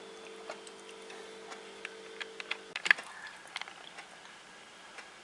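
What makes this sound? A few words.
hum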